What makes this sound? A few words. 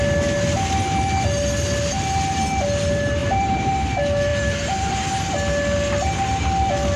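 level crossing alarm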